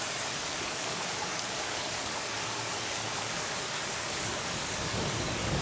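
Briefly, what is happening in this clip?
Heavy thunderstorm rain falling steadily on pavement and roofs, a constant hiss.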